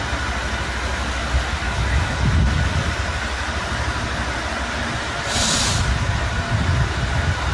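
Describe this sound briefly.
Freightliner Class 66 diesel locomotive (EMD two-stroke V12) running as it hauls a freight train of open wagons past, with a steady rumble.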